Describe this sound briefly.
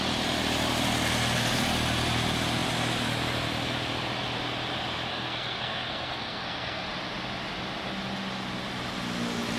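Airbus A350-900 jet engines on final approach.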